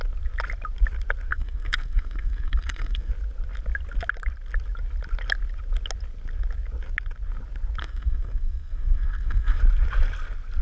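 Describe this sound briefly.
Lake water splashing and gurgling around a camera strapped to a swimming dog, with a steady low rumble from the water against the housing.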